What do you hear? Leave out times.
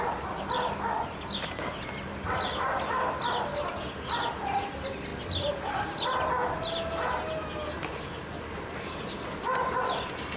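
Outdoor yard ambience: small birds chirping over and over.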